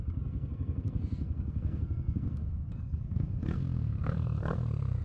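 Trail motorcycle engine running at low speed with a rapid even pulse, then picking up revs about three and a half seconds in.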